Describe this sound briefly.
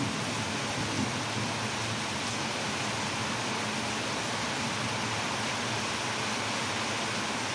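Heavy rain pouring steadily, a continuous hiss.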